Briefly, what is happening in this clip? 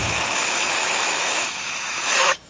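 Aerosol can of brake parts cleaner spraying into the vacuum pump's brass one-way-valve fitting in two bursts.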